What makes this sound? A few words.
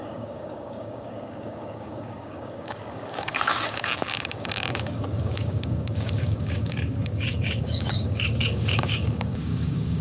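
reeds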